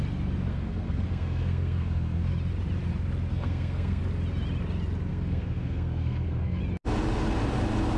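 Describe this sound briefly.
Jet ski engines running at speed, with wind buffeting the microphone and water spray hissing.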